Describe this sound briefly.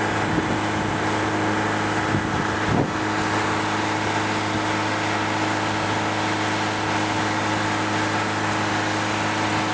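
An engine running steadily at a constant speed.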